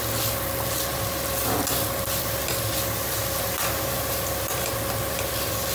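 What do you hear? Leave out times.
A metal spatula stirring and scraping masala in a nonstick kadai.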